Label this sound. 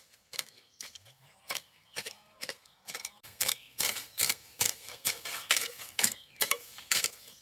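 hoe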